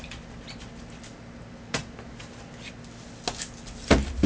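Clear hard plastic card cases clicking and clacking against each other as a stack is handled, with a few light clicks and then two louder knocks near the end.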